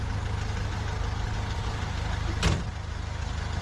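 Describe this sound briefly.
1932 Ford Model B's four-cylinder engine idling steadily while it warms up after a cold start.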